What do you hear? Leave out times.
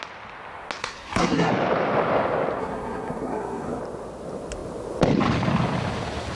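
Big Bad Wolf consumer fireworks cake firing its shots.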